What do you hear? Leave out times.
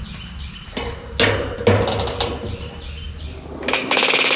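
A hammer driving nails to fasten a hog-wire panel to a wooden frame: a few separate sharp strikes.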